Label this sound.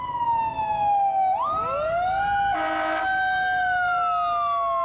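fire engine siren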